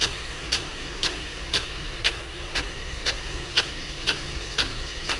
Croome Dale Ln, Malton, UK - field irrigation system ...
field irrigation system ... parabolic ... Bauer SR 140 ultra sprinkler to Bauer Rainstart E irrigation unit ... bless ...
England, United Kingdom, 20 May 2020, 07:00